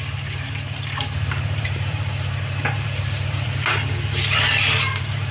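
Water trickling from a plastic bowl into a wok of chili paste, over a steady low hum. A sharp knock comes just before four seconds in, followed by a brief rustle.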